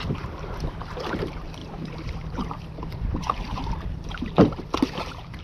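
Wind buffeting the microphone and sea water slapping against a kayak hull, with scattered light knocks of gear and one sharp hit about four and a half seconds in.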